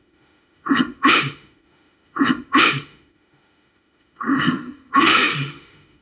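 A man's choking fit on grated Parmesan. There are three explosive bursts, each a short catch followed by a loud blast, and the last one is the longest.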